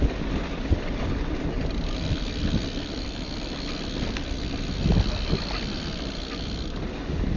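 Gravel bike riding over a sandy dirt trail: steady tyre rumble and wind buffeting the action camera's microphone, with a few short knocks from bumps, the loudest about five seconds in.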